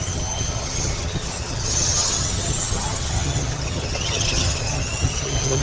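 Electric radio-controlled late model race cars running laps of a dirt oval, their motors giving high thin whines that rise and fade every second or two as the cars power down the straights, over a low rumble.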